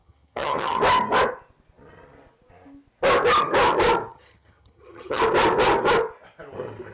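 A dog barking loudly at his own reflection in a mirror, which he takes for another dog: three quick volleys of about four sharp barks each, a couple of seconds apart.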